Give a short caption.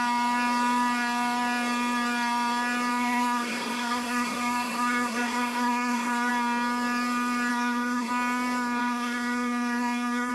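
Small two-stroke engine of a Stihl BG 61 handheld leaf blower, running steadily at one high, even pitch.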